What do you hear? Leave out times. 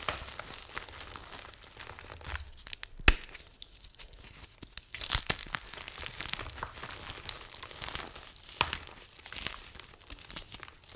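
Dyed Chalklate gym chalk blocks crushed and crumbled by hand: crunching and crackling, with several sharp snaps as blocks break apart.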